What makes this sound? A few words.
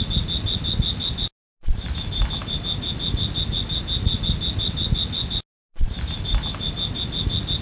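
insects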